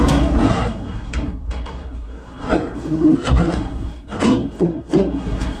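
Irregular knocks, rubs and scrapes from hands working on a ceiling light fixture and its wiring up in a drop ceiling.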